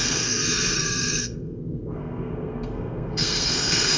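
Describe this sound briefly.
CRC Clean-R-Carb aerosol carburetor cleaner sprayed through its red straw into the passages of a 2-cycle carburetor body.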